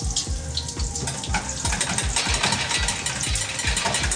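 A whisk beating a raw-egg, Parmigiano and pepper carbonara sauce in a stainless steel bowl: rapid metal clicking that thickens from about one and a half seconds in. Bacon sizzles in a pan underneath.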